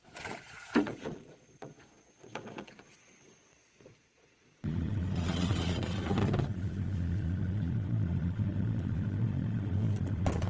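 A few knocks and rattles of a hoop net being handled on an aluminium boat, then, from about four and a half seconds in, a Tohatsu outboard motor running steadily and loud, the boat under way.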